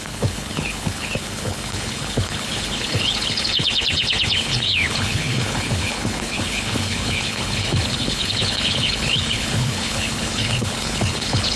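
Horses moving in snow, with soft, scattered hoof steps. Three high, fast-pulsing calls come about four seconds apart, each ending in a quick slide in pitch.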